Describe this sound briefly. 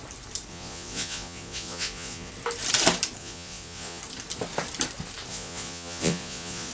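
Wood fire crackling and popping.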